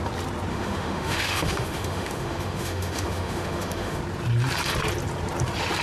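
A metal spoon stirring raw chicken pieces coated in egg and flour in a plastic bowl: a few short bursts of wet squishing and scraping.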